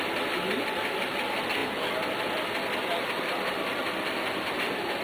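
Continuous-feed production printing and roll-to-stack finishing line running at full speed: a loud, steady machine noise with a fast, even clatter as the paper web feeds through.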